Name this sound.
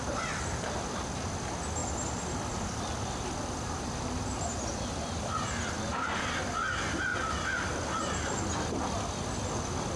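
birds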